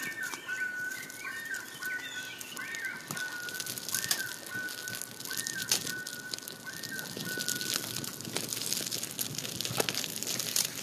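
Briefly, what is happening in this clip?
Small campfire of kindling and split wood crackling, with sharp pops all through. A bird calls behind it.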